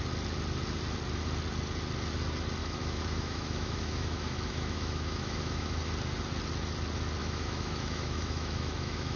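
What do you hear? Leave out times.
Small engines on a zero-turn mower with a front-mounted saw-blade brush cutter running steadily at idle.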